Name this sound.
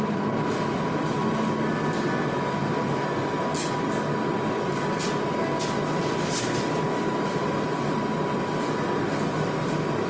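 room noise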